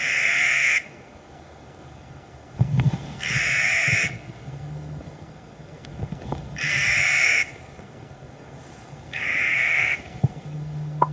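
A bird calling four times: harsh, drawn-out calls just under a second each, about three seconds apart.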